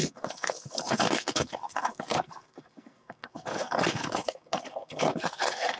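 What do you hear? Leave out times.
A cardboard blaster box of 2018-19 Upper Deck Series 1 hockey cards and its foil card packs being torn open and crinkled by hand. The tearing comes in several noisy bursts.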